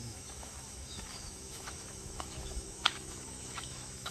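Field ambience: a steady high insect buzz, like crickets, over a faint low steady hum, with scattered light clicks and ticks. The sharpest click comes about three seconds in.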